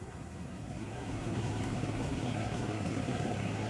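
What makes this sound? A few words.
boat engine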